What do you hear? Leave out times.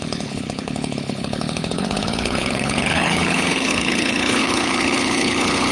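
Small petrol engine of a backpack power sprayer running.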